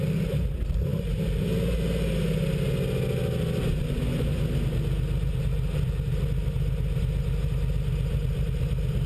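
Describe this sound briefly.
A 1986 Porsche 911's air-cooled flat-six engine pulling hard on an autocross run, its pitch rising and falling as the driver accelerates, brakes and shifts.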